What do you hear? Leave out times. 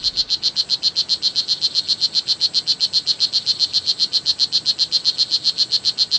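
Male strawberry poison dart frog of the blue jeans morph (Oophaga pumilio) calling.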